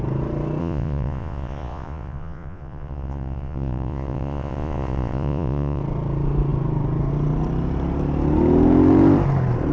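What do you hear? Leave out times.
1999 Honda CG Titan's single-cylinder four-stroke engine running as the motorcycle rides through town.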